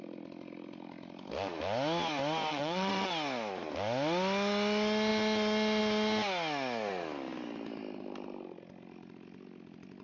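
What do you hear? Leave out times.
Two-stroke chainsaw with a 36-inch bar falls from high revs to a steady idle as a cut through a log ends.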